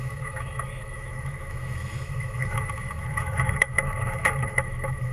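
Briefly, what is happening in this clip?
Off-road 4x4's engine running at low speed as it crawls along a rough trail, its pitch rising and falling a little with the throttle. Occasional sharp knocks are heard as it goes over bumps.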